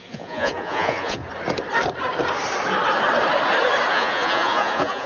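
Studio audience laughing, swelling within the first second or so and holding steady, with a few sharp knocks in the first couple of seconds.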